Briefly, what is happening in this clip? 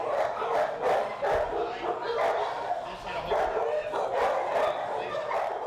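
Many dogs barking and yipping at once, a continuous overlapping din in a hard-walled kennel hall of chain-link runs, with people's voices underneath.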